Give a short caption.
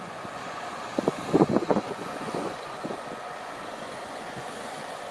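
JCB Fastrac 8250 tractor's six-cylinder diesel engine running steadily as it pulls a six-furrow mounted plough, growing louder as it comes closer.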